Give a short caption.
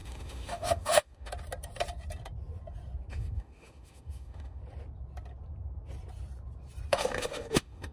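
Intermittent scrapes, rustles and sharp clicks of objects being handled.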